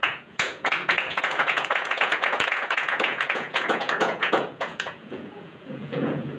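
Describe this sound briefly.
A small crowd applauding.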